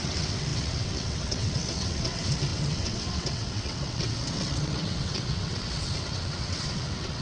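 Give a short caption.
Steady rumble of passing street traffic with scattered small clicks and ticks from a charcoal rotisserie whose spits are turned by a pulley-and-gear drive.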